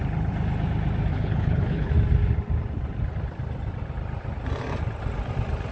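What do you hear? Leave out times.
Compact tractor's engine idling steadily with a low rumble.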